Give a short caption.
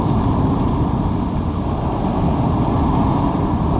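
Steady low rumble of outdoor background noise, gently swelling and easing, with no distinct events in it.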